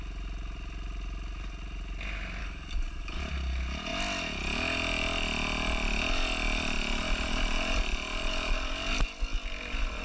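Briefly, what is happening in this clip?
Kawasaki dirt bike engine on a steep, rocky trail climb, revving up and down with the throttle.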